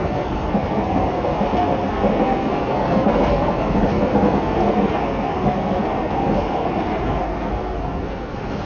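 Running noise inside the cabin of a JR 381 series electric train moving at speed: a steady rumble of wheels on rail, with a couple of faint clicks and a sharper one near the end.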